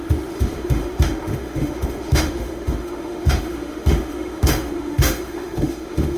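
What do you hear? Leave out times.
Wooden pestle pounding boiled unripe bananas in a wooden mortar, mashing them for nilupak.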